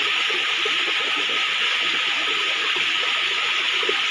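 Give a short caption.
Shallow stream water running steadily over rocks, a constant rushing hiss.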